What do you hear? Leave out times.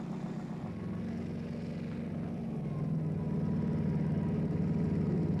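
Engines of heavy snow-clearing vehicles running steadily.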